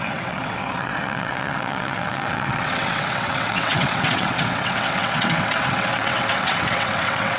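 Tractor's diesel engine running steadily as it pulls a tillage implement through the soil while ploughing, with a few sharp knocks from about three and a half seconds in.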